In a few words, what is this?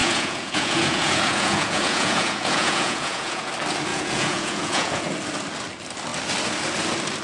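plastic bag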